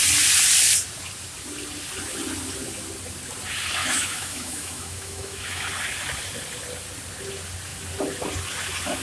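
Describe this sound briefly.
Kitchen work sounds: scattered clinks and knocks of metal bowls and utensils over a steady low hum.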